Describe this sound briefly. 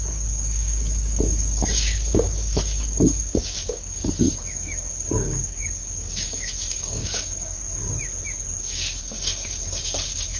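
Steady high insect drone, like crickets.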